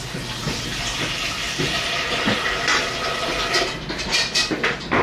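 Kitchen sounds: water running at a sink, with dishes clinking several times in the second half.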